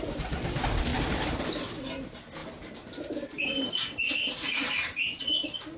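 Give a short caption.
Homing pigeons cooing low.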